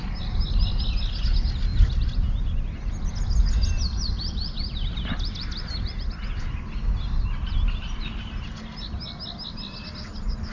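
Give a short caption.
Birds singing in several runs of quick, repeated high chirps over a steady low rumble.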